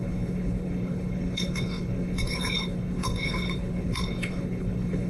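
Metal spoon clinking and scraping against a ceramic bowl, four short clinks about a second apart, over a steady low hum.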